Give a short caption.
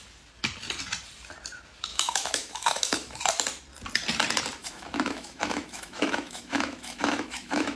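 A person biting and chewing hard clear ice close to a clip-on microphone.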